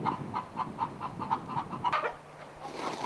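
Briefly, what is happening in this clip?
Farmyard poultry clucking.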